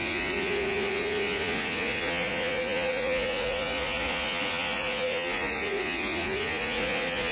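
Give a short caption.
Vacuum cleaner motor switched on and spinning up to a steady whine over a rushing airflow.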